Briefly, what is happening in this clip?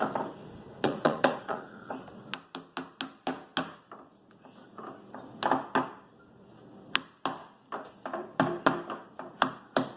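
Claw hammer tapping small nails into a wooden beehive frame to hold the wax foundation in place. The sharp taps come in several quick runs.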